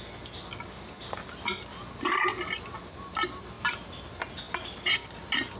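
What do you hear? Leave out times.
Irregular clinks and taps of hand tools and metal parts being handled, about fifteen or twenty sharp strikes spread out.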